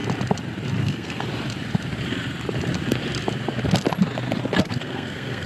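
ATV engine running steadily while riding, with frequent sharp knocks and rattles scattered through it.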